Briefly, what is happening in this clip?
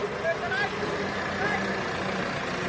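Tractor diesel engine running steadily, with people's voices calling over it.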